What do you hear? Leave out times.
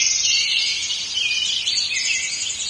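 Several songbirds singing and chirping at once in woodland, a continuous busy chorus.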